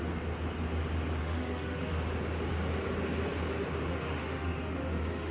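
Steady drone of toll-road traffic: a continuous low rumble and hiss of passing vehicles, with no single event standing out.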